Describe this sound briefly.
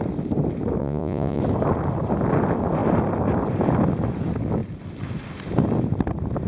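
Wind rumbling and buffeting on the microphone of a camera carried down a ski slope at riding speed, together with the hiss and scrape of snowboards sliding on snow.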